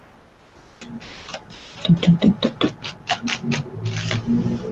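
Paintbrush scrubbing a wet medium across a paper journal page: a run of short scratchy strokes, about three a second, starting about a second in.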